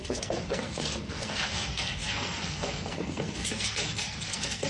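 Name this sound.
patter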